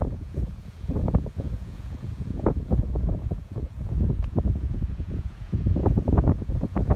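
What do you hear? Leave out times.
Strong wind buffeting the phone's microphone in uneven gusts, a loud low rumble that covers much of the sound of the waves on the rocks.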